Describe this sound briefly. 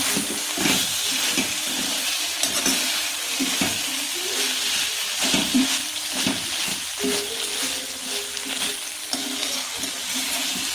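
Food sizzling in oil in a metal kadai while vermicelli with besan dumplings (gatte) and soya chunks is stirred and scraped with a metal spoon: a steady sizzle under repeated, uneven scraping strokes against the pan.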